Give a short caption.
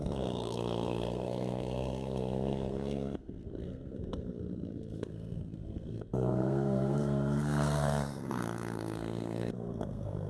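Motocross bike engine revving as it is ridden through a dirt corner. The pitch rises on each acceleration and falls away when the throttle closes, several times over.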